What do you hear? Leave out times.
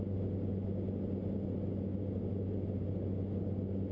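Beech 1900D's twin Pratt & Whitney PT6A-67D turboprop engines and propellers, heard from inside the cockpit as a steady, unchanging drone with a low hum.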